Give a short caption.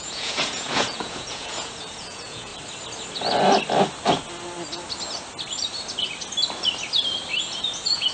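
Rustling and knocking as a kayak's cover and straps are handled on a car roof rack.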